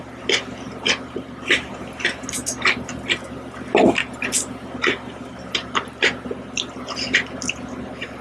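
Close-miked mouth sounds of eating ice cream with Oreo biscuits: wet smacks and chewing clicks about two a second. A louder knock about three and a half seconds in comes as the metal spoon digs into the ice cream block.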